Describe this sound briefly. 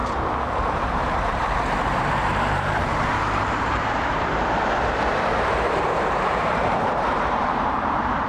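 Steady jet airliner engine noise at an airport.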